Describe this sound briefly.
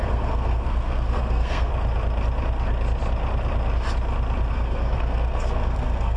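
Fishing boat's engine running steadily, a loud low drone, with a few brief faint clicks.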